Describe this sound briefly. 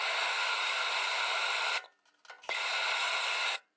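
Handheld gas torch on a Bernzomatic cylinder, its flame hissing steadily while heating a crack in an aluminum live well for brazing.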